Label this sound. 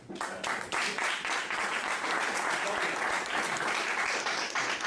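audience applause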